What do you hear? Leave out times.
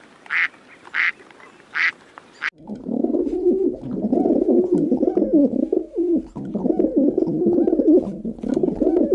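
Soft irregular clicking.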